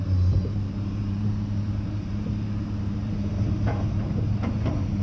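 Diesel engine of a Komatsu hydraulic excavator running with a steady low drone, with a few sharp knocks near the end before the sound cuts off abruptly.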